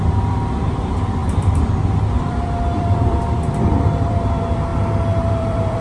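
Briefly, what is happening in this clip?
Inside a Link light rail car running along the track: a steady low rumble of the train in motion.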